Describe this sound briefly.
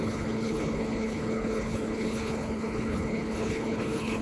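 Electric nail drill running at a steady hum as the bit works around a fingernail's cuticle.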